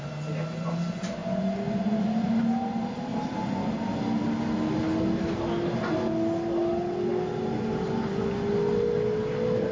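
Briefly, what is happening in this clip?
HK100 electric multiple unit's traction motors whining as the train accelerates, several tones climbing steadily in pitch together, over the rumble of the train running on the rails.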